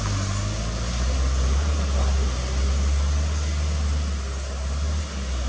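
Diesel dump truck engines running with a loud, low rumble as a small dump truck manoeuvres and turns around on a dirt road, the engine note dropping slightly about one and a half seconds in.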